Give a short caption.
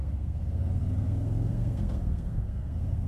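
Harley-Davidson Street Glide's Milwaukee-Eight 107 V-twin running under way, a steady low rumble.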